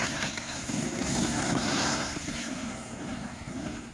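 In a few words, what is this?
bicycle tyres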